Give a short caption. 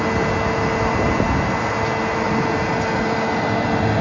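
Steady mechanical whir with a faint high whine from a rotating-arm tower ride's machinery as it runs.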